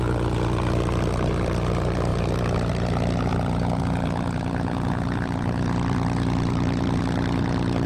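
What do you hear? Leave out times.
Packard Merlin V-12 engine of a P-51D Mustang running steadily at low power as the plane taxis, with a propeller drone.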